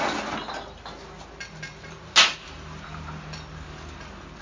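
Steel brick trowel scraping and spreading mortar along the top of a brick wall for about a second and a half. About two and a half seconds in there is a single sharp clink of the trowel against brick.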